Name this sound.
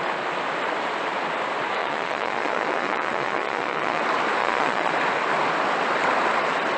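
river rapids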